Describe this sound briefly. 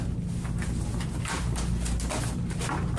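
Sheets of paper rustling and shuffling as they are gathered up.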